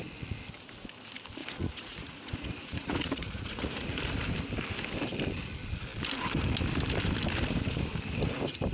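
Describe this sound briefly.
Mountain bike riding fast down a dirt trail covered in dry leaves.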